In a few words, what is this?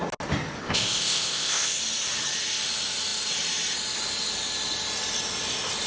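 compressed air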